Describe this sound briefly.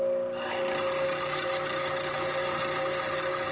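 A steel bowl gouge is pressed against the wheel of a slow-speed (1800 RPM) bench grinder, its side being ground back to shape an Ellsworth fingernail grind.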